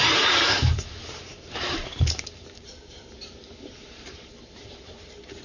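A brief rustle close to the microphone in the first second, a light knock about two seconds in, then quiet room tone.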